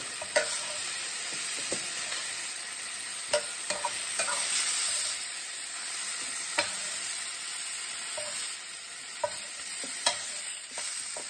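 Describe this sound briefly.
Chicken pieces sizzling in hot oil in a stainless steel skillet, with sharp clicks and scrapes of a metal spoon against the pan as they are scooped out.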